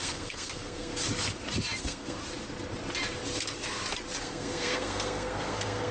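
Inside a car moving slowly over snow: the engine running with road rumble, and frequent short knocks and rattles as the car bumps along. The low rumble grows stronger near the end.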